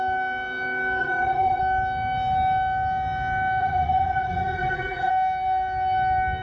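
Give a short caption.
Federal Signal 2001-130 rotating outdoor warning siren sounding the steady alert signal of a monthly test: one loud, unbroken tone that swells and fades a little as the horn turns.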